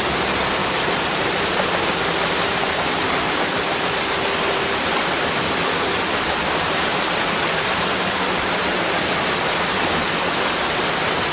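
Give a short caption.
Steady rushing of a waterfall, an even hiss of falling water with no breaks.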